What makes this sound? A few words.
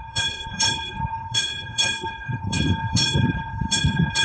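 level crossing bell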